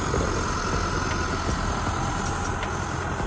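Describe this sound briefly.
Farm tractor's diesel engine running steadily at low speed as it tows a beach-cleaning machine across the sand, with a steady whine above the engine note.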